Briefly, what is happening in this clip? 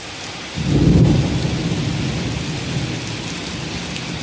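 Steady rain with two rolls of thunder.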